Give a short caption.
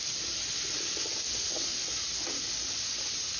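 Oiled zucchini, mushroom and red onion pieces sizzling steadily on a baking sheet preheated hot on a grill, a continuous frying hiss, with a few sharp ticks scattered through.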